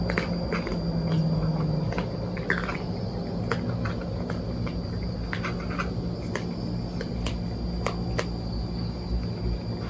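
Two cats eating from a plastic food bowl: scattered crisp chewing clicks, irregular and faint.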